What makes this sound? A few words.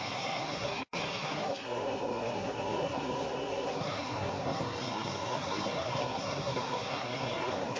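wok burner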